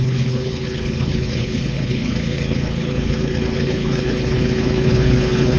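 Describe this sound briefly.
Wright Stander stand-on commercial mower running at full throttle while cutting grass.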